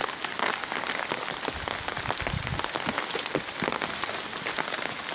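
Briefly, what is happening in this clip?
Steady rain falling onto a lake's surface, with frequent sharp pats of single drops landing close by at irregular intervals.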